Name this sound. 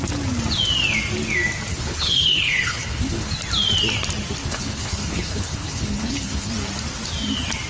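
bird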